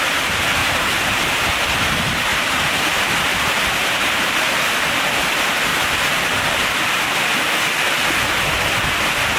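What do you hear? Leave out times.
Small mountain waterfall cascading down a rocky chute.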